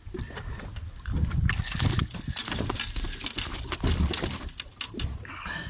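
Small mahi-mahi flapping and slapping against a fibreglass boat deck as it is held down and unhooked: irregular knocks and thumps, the loudest about one and a half and three and a half seconds in.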